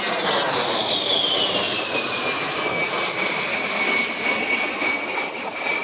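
A-10 Thunderbolt II's twin General Electric TF34 turbofan engines passing by in flight. A high whine falls in pitch between about a half and two and a half seconds in as the jet goes past, then holds steady over a loud rushing noise.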